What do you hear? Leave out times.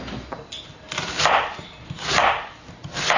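Santoku knife slicing and dicing a peeled onion on a wooden cutting board.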